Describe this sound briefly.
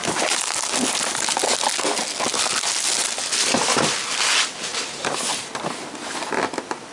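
Plastic wrapping on a box of trading-card packs being torn and crumpled as the box is unwrapped and opened: crinkling and tearing in spells.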